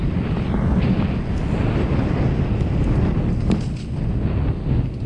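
Loud rumbling wind noise buffeting the microphone, with a few sharp knocks scattered through it.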